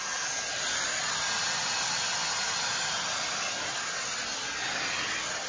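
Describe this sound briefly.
StyleWrap 4-in-1 hot-air dryer brush with its straightening-brush attachment running steadily: a rush of blown air with a faint high motor whine, as the brush is drawn through hair.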